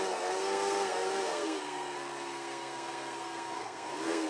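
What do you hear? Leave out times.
A motor or engine running steadily. Its pitch dips and recovers several times.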